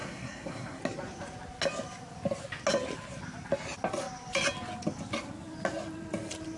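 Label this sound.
stirring spatula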